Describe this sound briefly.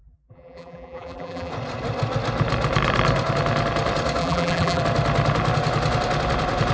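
Brother PQ1500SL straight-stitch sewing machine stitching a free-motion quilting pattern.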